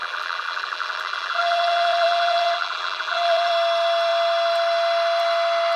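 Märklin H0 model of a LINT diesel railcar, its sound decoder sounding the horn through the model's small speaker: a short single-tone blast about one and a half seconds in, then a longer blast of about three seconds, over the model's steady running hum.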